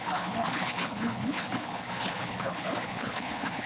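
Indistinct voices of people talking in the background, with a few scattered sharp clicks, the clearest near the end.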